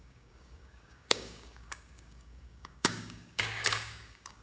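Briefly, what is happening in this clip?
Slime squeezed and poked by hand, giving a string of sharp pops and clicks as trapped air bursts. The pops come in irregular clusters.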